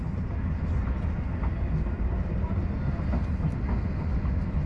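Steady running noise of a Talgo high-speed passenger train on the rails, heard from inside the carriage, mostly low and even with a few faint ticks.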